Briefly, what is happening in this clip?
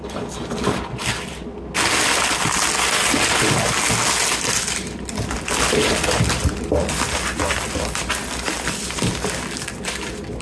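Plastic zip-top freezer bags of frozen food crinkling and rustling as they are handled.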